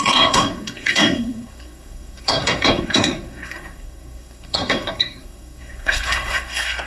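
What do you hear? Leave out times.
Dishes, bowls and pans clinking and clattering against each other and the wire racks as a dishwasher is loaded, in a dozen or so separate short bursts.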